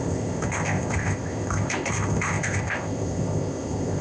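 Typing on a computer keyboard: a quick run of about a dozen keystrokes, starting just under a second in and stopping about three seconds in.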